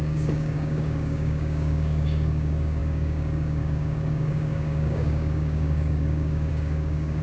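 Cabin sound of an Iarnród Éireann 29000 class diesel multiple unit under way: a steady low hum from the underfloor diesel engine and drivetrain, with the rumble of the wheels on the track.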